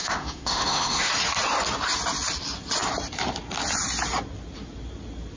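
A hardcover picture book's paper page being turned and smoothed flat by hand: a sharp tick, then paper rustling with a few crisp ticks, stopping about four seconds in.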